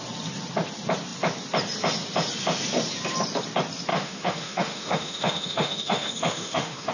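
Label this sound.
tapping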